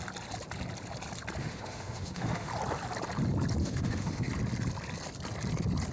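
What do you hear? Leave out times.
Garden hose spraying a steady stream of water into a plastic paddling pool, while a dog wades in the pool and bites at the stream.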